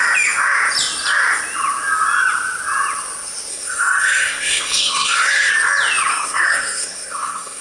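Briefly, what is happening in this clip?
Crows cawing again and again, mixed with other birds' short repeated calls and bouts of chattering. A faint steady high tone runs underneath.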